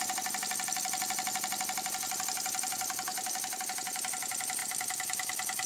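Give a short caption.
Small model vertical steam engine with a spool valve, running on compressed air: a rapid, even beat of exhaust puffs and mechanical clatter that holds steady.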